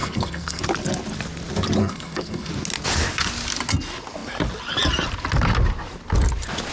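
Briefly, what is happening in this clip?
A bass being handled into a bass boat's livewell: irregular knocks and clicks of hands and hatch on the hull, over a steady low hum.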